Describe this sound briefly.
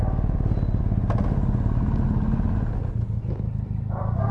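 Suzuki Hayabusa's inline-four engine pulling through the gears.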